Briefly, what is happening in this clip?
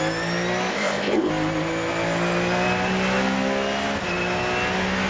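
Porsche 997 GT3 Cup's flat-six racing engine heard from inside the cockpit, accelerating hard with its pitch rising and falling several times as the driver lifts for corners and shifts up through the gears.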